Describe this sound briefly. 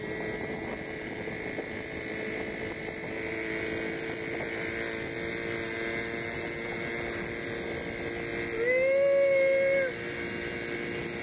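Moped engine running steadily at riding speed.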